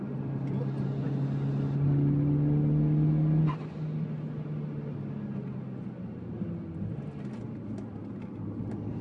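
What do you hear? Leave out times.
Mitsubishi Lancer Evolution IX GT wagon's engine heard from inside the cabin under hard throttle on a track lap. Its pitch climbs in long pulls and dips back with brief lifts.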